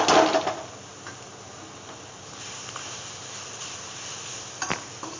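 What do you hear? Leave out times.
A metal spatula stirring and scraping grated beetroot and onion around a metal pan.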